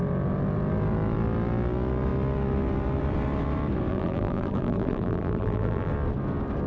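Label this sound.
motorcycle engine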